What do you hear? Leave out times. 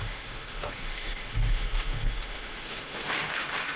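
Trading cards and their packaging being handled.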